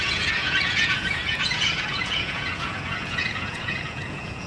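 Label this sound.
chirping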